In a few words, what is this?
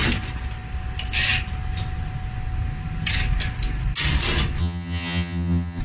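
metal plate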